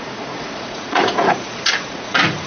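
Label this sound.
quilting tools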